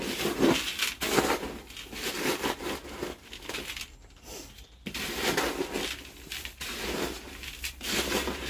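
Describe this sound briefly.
Hands stirring a gritty bonsai soil mix in a plastic bucket: the granules rustle and crunch on and off.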